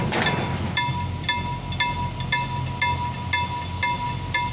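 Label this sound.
level crossing bell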